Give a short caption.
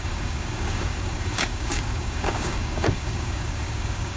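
A manual rear-door sunshade being unhooked and let back down into its slot in the door panel.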